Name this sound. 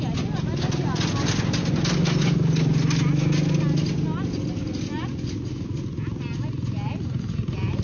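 motorbike traffic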